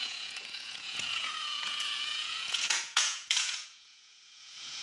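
Small electric motor of a battery-powered toy train whining as it runs, its pitch dipping and rising. About three seconds in, a few sharp knocks as the engine comes off the track ramp and hits the tiled floor, then the motor whirs on, growing louder near the end.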